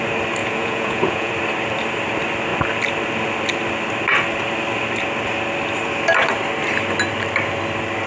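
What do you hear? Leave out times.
Close-up eating sounds of a person eating lomi noodles with a spoon and fork.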